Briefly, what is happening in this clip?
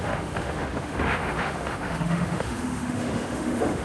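A Suzuki 2.5 HP single-cylinder four-stroke outboard motor running steadily and pushing a square-back canoe along.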